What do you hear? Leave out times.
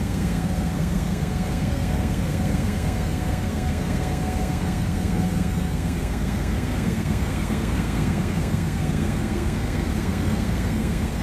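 Steady low rumble of a harbour ferry under way, with wind buffeting the microphone and the rush of water from its wake.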